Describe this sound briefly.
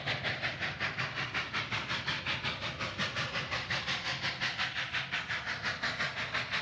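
Union Pacific 844, a 4-8-4 Northern steam locomotive, chuffing in a steady, rapid, even beat as it works its train away from a stop.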